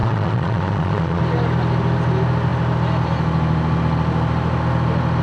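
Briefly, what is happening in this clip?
A large engine running steadily with a low, even hum.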